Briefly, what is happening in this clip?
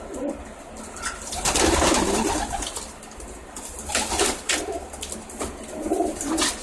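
A flock of racing pigeons cooing while they bathe in a shallow tub of water, with repeated bursts of splashing and wing flutters.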